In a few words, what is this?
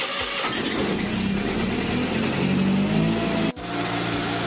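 tractor engine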